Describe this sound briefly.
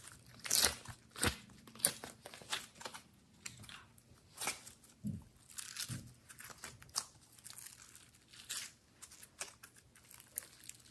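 Slime being squeezed and kneaded by hand.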